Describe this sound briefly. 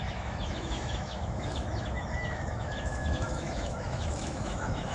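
Small birds chirping over and over, in many short falling notes.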